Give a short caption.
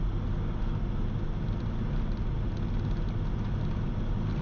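Box truck's engine running and tyre and road noise inside the cab while driving at steady speed, a loud, even low drone.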